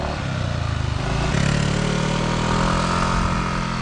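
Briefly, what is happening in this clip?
Yamaha NMAX scooter's single-cylinder engine running under way on an uphill ride.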